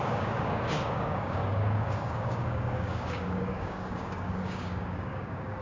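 Steady low mechanical hum with a few faint clicks.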